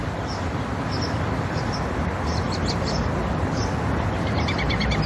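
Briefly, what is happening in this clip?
Small birds chirping now and then over a steady background of outdoor street noise.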